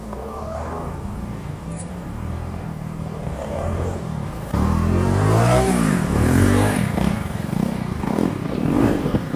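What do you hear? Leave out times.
Small street motorcycle ridden hard around on beach sand, its engine revving up and down over and over.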